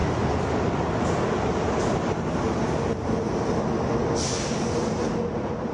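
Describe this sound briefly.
Passenger train rolling past the platform and pulling away.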